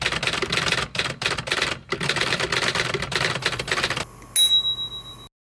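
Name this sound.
typewriter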